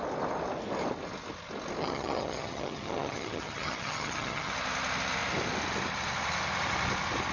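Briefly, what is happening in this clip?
Case 3594 tractor's six-cylinder 8.3 L turbo diesel running.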